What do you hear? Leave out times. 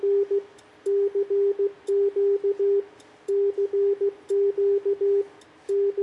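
Yaesu FT-991A's CW sidetone while the radio transmits: a single steady tone keyed on and off in Morse code, computer-keyed from DM780 with even, machine-regular timing. Faint clicks come now and then.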